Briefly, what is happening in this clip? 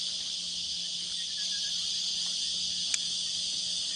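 Steady, even, high-pitched chorus of insects, with a few faint sharp clicks scattered through it.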